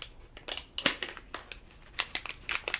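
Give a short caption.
Foil-lined candy wrapper crinkling and tearing as it is opened, in irregular bursts of crackling with short gaps between.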